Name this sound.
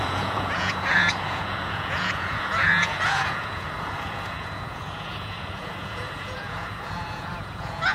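goose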